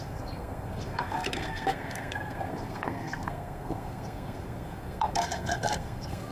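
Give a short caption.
Roosters crowing several times among other birds, with sharp ceramic clinks as a drink is ladled from a clay pot and served in clay cups.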